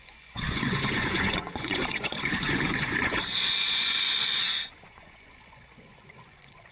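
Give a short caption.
A scuba diver breathing through a regulator underwater.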